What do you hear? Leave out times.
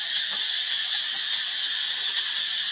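A steady, high-pitched, hissing drone that holds evenly throughout, like a chorus of insects such as cicadas.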